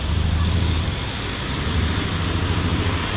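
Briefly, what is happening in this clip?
Steady street traffic noise.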